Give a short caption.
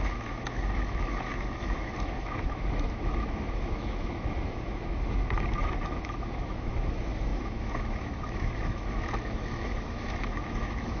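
Wind noise on a moving action camera's microphone.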